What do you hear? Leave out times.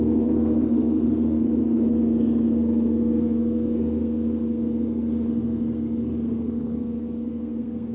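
Large gong ringing on after a stroke: a dense hum of several low, steady tones that slowly fades away.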